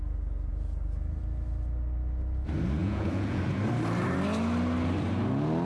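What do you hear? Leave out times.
Audi 80 five-cylinder turbo engine sitting at a low rumble.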